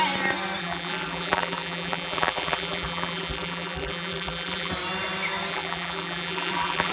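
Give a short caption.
DJI Mavic Pro quadcopter hovering close by, its propellers giving a steady buzzing whine whose pitch wavers slightly as the motors hold it in place.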